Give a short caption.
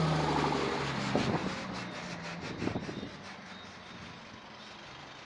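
Road traffic passing on a street.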